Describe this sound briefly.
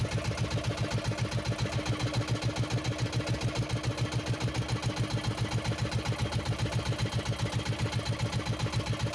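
Small fishing boat's inboard engine running steadily at a constant speed, loud and close, with a rapid, even chugging pulse.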